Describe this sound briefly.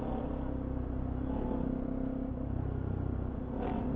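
Sport motorcycle's engine running at steady, moderate revs as the bike cruises along, with road noise underneath.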